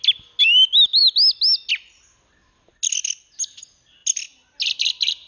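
Orange-headed thrush singing: a quick run of about six rising-and-falling whistled notes, then clusters of sharp chirped notes, ending in a falling whistle.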